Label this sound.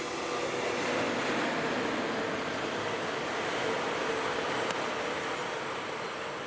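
train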